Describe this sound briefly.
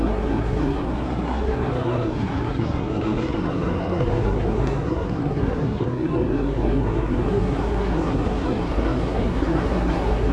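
Two-seat Sodi go-kart's motor running continuously, rising and falling in pitch over and over as the kart speeds up and slows for the corners, heard from onboard the kart.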